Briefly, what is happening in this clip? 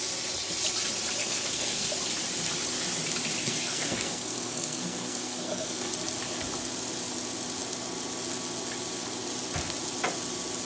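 Ground beef and bacon kebabs on flat metal skewers sizzling steadily on a hot grill pan, cooking in their own bacon fat.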